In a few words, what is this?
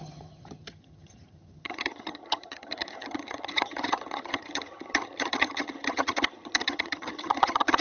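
ratchet wrench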